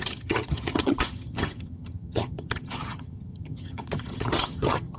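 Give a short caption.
Hands squishing and stretching a soft, chewy white-glue clay slime, giving a dense, irregular run of sticky clicks and pops with a few brief pauses.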